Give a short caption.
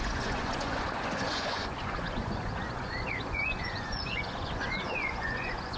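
Kayak paddle strokes splashing and water slapping against an inflatable kayak.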